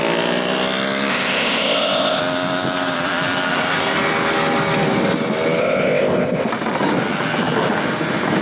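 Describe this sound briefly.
Small motorized-bicycle kit engine running while riding, its pitch rising and falling with the throttle.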